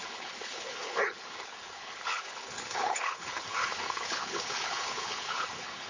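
A dog barking, several short barks a second or so apart, over a steady wash of small lake waves. Near the start there is splashing as a dog runs through shallow water.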